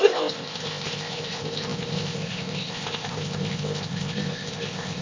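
A small battery-powered toy bubble gun's motor whirring steadily as it blows bubbles: a low buzz that grows stronger about two seconds in.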